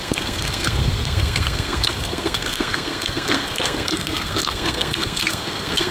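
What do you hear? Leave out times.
People eating grilled beef by hand: scattered short clicks and smacks of chewing and of fingers picking at meat and salad, irregular and close, over a low steady rumble.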